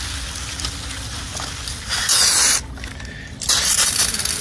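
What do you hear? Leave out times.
Battery-powered two-gallon pump sprayer spraying fungicide from its wand: a quieter steady hiss.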